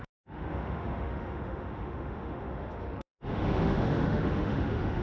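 Steady outdoor rumble with a hiss over it, growing louder a little past halfway. It is broken twice by a split-second of complete silence at edit cuts.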